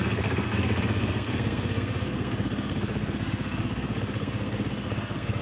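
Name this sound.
dirt bike engine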